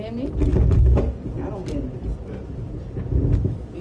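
Indistinct voices of people talking, loudest about a second in, with a few short sharp knocks.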